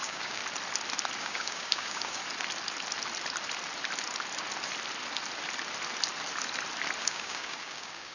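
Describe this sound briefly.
Steady rain-like patter, a dense crackling hiss of many small drops.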